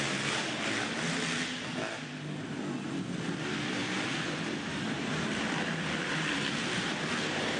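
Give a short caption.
Several racing quad (ATV) engines running and revving together.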